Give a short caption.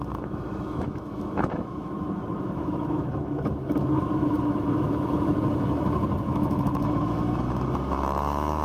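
Motorcycle engine running steadily at road speed, heard from a bike on the move with road noise underneath.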